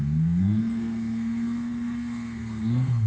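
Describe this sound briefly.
Off-road 4x4's engine revving hard under load on a steep muddy climb.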